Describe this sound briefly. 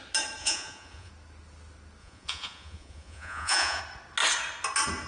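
Metal spoon clinking against a stainless steel saucepan while scooping out small boiled potatoes: about ten sharp, ringing clinks in irregular groups.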